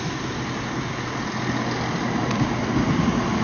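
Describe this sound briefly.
ScotRail diesel multiple-unit trains: the underfloor diesel engines run steadily as a train moves along the platform.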